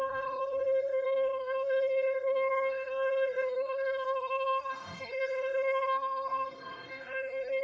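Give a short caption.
ASC T-128 electromechanical tornado siren sounding a steady, unwavering alert tone. Its single rotating horn makes the sound swell and fade as it turns toward and away.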